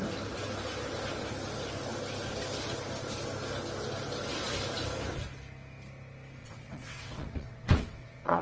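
Water running steadily from a tap into a sink while hands are washed, shut off about five and a half seconds in. A sharp knock and some brief handling sounds follow near the end.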